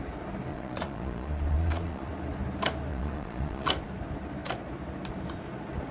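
Glitter slime being poked and squeezed by fingers, giving sharp clicking pops about once a second, less regular towards the end.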